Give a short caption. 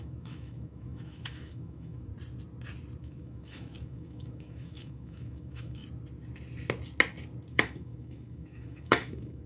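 Miniature metal and glass dishes and small utensils being handled.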